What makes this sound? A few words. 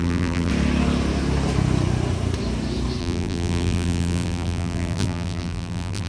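engine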